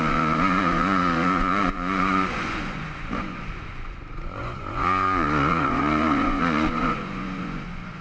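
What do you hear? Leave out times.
Yamaha YZ250F motocross bike's 250cc single-cylinder four-stroke engine racing around a dirt track, heard from the rider's helmet. Its pitch climbs and drops again and again as the rider shifts and gets on and off the throttle, with a few short lulls off the gas.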